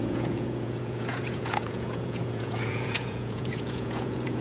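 Dive boat's engine running steadily, a constant low hum, with a few sharp knocks about a second and a half and three seconds in.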